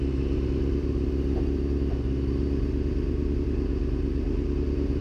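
Sport motorcycle's engine idling steadily at a standstill, with no revving.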